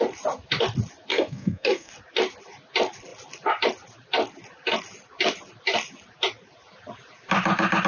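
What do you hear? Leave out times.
Welding on a car's replacement rear side panel.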